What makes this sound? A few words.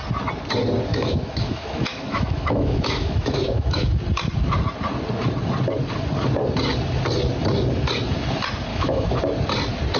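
wok stirring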